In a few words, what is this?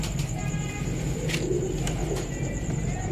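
pigeon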